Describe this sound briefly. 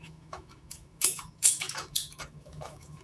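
Close-miked eating of fufu and afang soup: wet chewing with many sharp mouth clicks and lip smacks.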